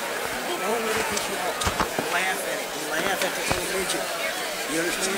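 Indistinct, low-level talking among several people away from the microphone, with a few sharp knocks or taps around the middle.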